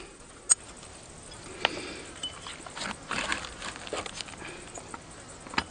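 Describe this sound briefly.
Scattered metallic clinks and light clatter of a partly dismantled chainsaw and small tools being handled and moved.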